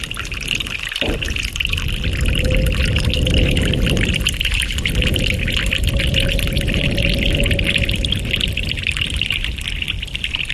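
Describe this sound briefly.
Water trickling steadily, with a faint held tone underneath.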